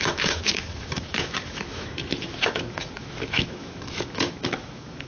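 A deck of playing-card-sized oracle cards being shuffled by hand: an irregular run of crisp card snaps and clicks, thick at first and sparser in the second half as a card is laid down on the spread.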